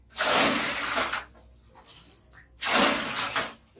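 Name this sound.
pouring water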